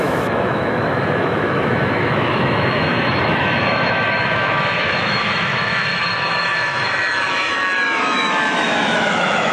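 Airplane engine drone, steady, its pitch falling from about seven and a half seconds in.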